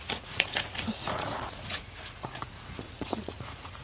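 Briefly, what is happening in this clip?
The small bell on a feather cat-teaser wand tinkles in several short bursts as the wand is moved about, with scattered small clicks.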